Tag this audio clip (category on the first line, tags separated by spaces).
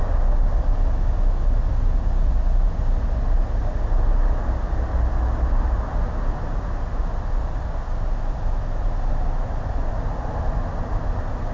Soundscapes > Nature
phenological-recording meadow field-recording soundscape alice-holt-forest nature natural-soundscape raspberry-pi